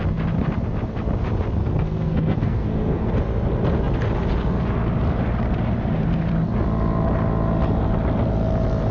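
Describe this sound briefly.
Honda CBR250RR motorcycle engine running at a steady cruising pace, its note shifting only slightly, with wind rushing across the helmet-mounted microphone.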